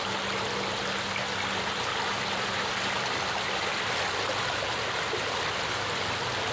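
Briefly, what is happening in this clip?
Shallow stream running over a rocky bed: a steady, even rush of water.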